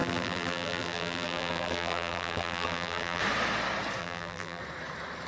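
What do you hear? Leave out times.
Scania fire engine's diesel engine running as the truck drives past close by and pulls away.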